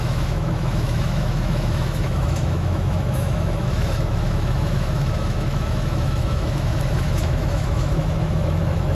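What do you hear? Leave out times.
A Volvo B9TL double-decker bus's diesel engine and road noise heard from inside the passenger saloon as the bus drives along: a steady low rumble.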